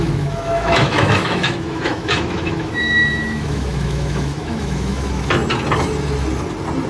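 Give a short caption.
CAT crawler excavator's diesel engine running steadily while the bucket works dirt and gravel.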